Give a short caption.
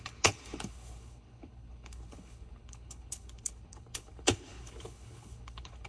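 Plastic retaining clips of a Tesla Model 3 center console's side trim popping loose as the panel is pried up by hand, amid many small clicks and rattles from handling the trim. A handful of sharper snaps stand out, over a low steady hum.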